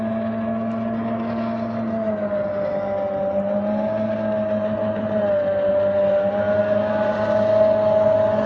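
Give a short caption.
Mercury Mark 28 two-stroke racing outboard ('rat motor') on a vintage hydroplane running with a steady, buzzy engine note.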